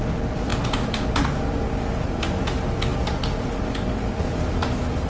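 Computer keyboard typing: faint, scattered keystrokes in short runs of clicks.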